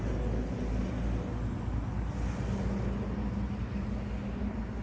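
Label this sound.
engine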